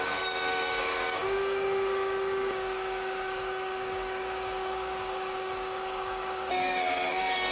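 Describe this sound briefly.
A few knocks as the board is set against the fence.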